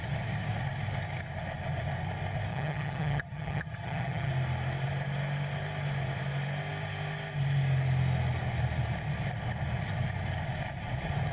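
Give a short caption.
Street stock race car's engine heard from inside the cockpit at racing speed.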